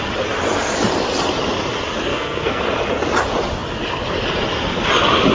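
Steady rush of wind on the microphone and small waves breaking and washing up the sand at the water's edge, with a couple of faint clicks.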